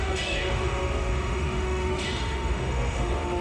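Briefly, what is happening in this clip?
Several vintage fire-truck sirens wailing together in long, slowly falling tones as they wind down.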